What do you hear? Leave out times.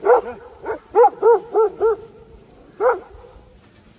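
Dogs barking rapidly and over and over at a brown bear they are chasing.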